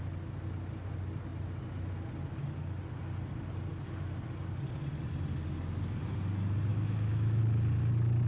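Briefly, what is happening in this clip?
Road traffic.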